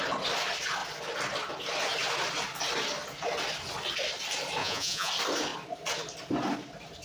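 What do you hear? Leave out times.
Clothes being rinsed by hand in a large tub of water: irregular splashing and sloshing as garments are lifted out, dunked and swished.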